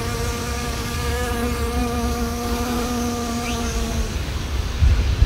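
Honeybee buzzing in flight: a steady hum that starts just after the beginning and stops about four seconds in. A few low thumps follow near the end.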